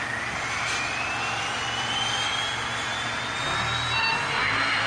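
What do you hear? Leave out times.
Machine noise fading in.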